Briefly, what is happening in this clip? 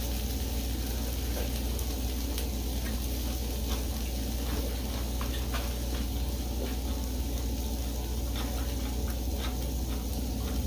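Steady sizzling of beef and vegetables on a hot grill plate, over a low hum, with occasional light clicks of chopsticks and eating.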